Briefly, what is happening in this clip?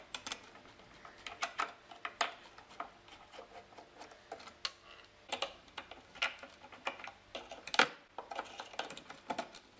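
Hand tools working on the rusty iron hinge of an old wooden chest.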